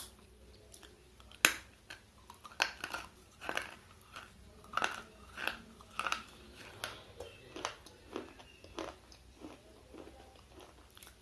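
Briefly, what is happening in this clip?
Slate pencil being bitten and chewed close to a microphone.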